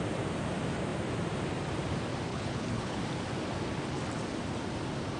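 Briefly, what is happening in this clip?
Shallow river rapids rushing over rocks and gravel around an inflatable kayak.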